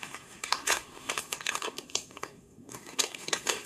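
Brown paper wrapping crinkling and rustling as it is unwrapped by hand, in irregular crackles with a brief lull about two and a half seconds in.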